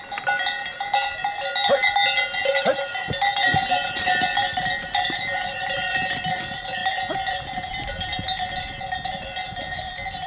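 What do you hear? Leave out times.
Cowbells on a small herd of grazing cattle, clanking and ringing irregularly: several bells overlap, each leaving a ringing tone.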